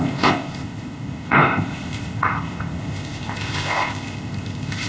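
A few sharp knocks and clatters as a wooden cutting board and a kitchen knife are picked up and set down on a table, the loudest about one and a half seconds in, over a steady low hum.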